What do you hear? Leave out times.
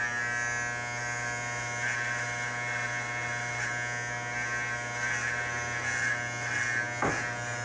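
Corded electric hair clippers buzzing steadily as they cut through hair on a man's head.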